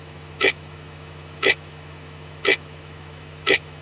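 Steady ticking, one sharp tick each second, four in all, over a faint steady hum.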